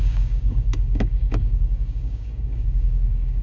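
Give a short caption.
Steady low rumble inside the cabin of a Range Rover Sport running at low speed off-road.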